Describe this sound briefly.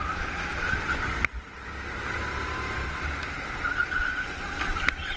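Go-kart engine heard from the kart's onboard camera through a lap, its note rising and falling through the corners, over a heavy low rumble.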